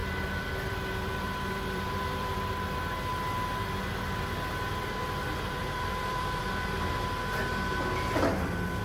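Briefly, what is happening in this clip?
A long-reach demolition excavator running steadily, its engine and hydraulics giving a constant hum with a high whine.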